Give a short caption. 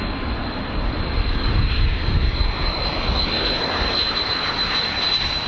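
Boeing 727 jet on landing approach: steady jet roar from its rear-mounted Pratt & Whitney JT8D turbofans.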